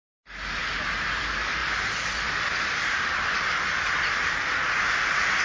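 A huge flock of rooks and crows calling all at once, their caws merging into a dense, steady din, with a faint low rumble beneath; it starts abruptly under half a second in.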